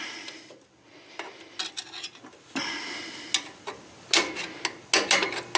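Rear drum-brake star-wheel adjuster being turned back with a tool, giving irregular metallic clicks that grow louder and come closer together in the second half. The adjuster is being backed off a little after the shoes began to drag on the drum.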